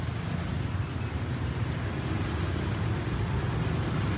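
Steady street traffic rumble.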